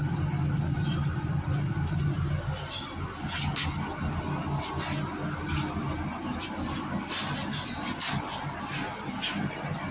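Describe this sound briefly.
Steady high-pitched insect drone.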